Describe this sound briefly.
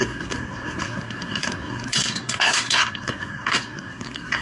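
Hand-tool work on a small peripheral water pump: a screwdriver scraping, clicking and knocking against the pump's metal body and fittings, in scattered sharp taps.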